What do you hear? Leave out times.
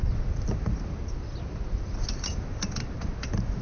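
Rooftop tent being pulled open by its aluminium telescopic ladder: scattered sharp clacks and knocks from the ladder and the tent's hinged frame.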